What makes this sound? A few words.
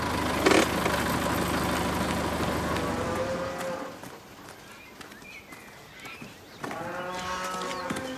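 tractor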